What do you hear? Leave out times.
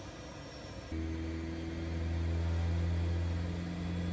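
Supercharged 1.8-litre four-cylinder of a 1995 Mazda Miata with a Rotrex blower, running hard on a chassis dyno. It holds steady revs.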